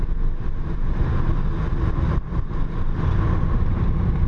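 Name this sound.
motorcycle engine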